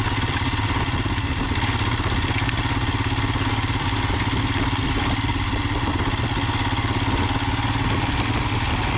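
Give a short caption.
Royal Enfield Himalayan motorcycle's single-cylinder engine running steadily as the bike rides along a gravel road.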